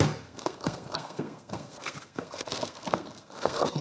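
Irregular clicks, knocks and rustling of parts and packaging being handled as the laser engraver's air-assist blower and its adapter are unpacked.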